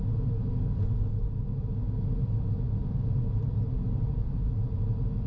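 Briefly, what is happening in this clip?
Car driving on a road: a steady low rumble of tyres and engine, with a faint steady tone above it.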